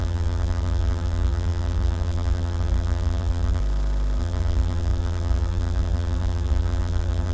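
Steady, low electrical mains hum with a row of evenly spaced overtones above it, the kind of hum a sound system or recording line picks up.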